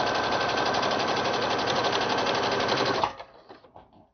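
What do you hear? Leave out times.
Computerized sewing machine stitching a fabric strip onto a terry-cloth towel.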